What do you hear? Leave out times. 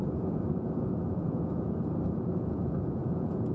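Steady low rumble of an Airbus A321's CFM56 jet engines and rushing air, heard inside the passenger cabin; the level holds even throughout.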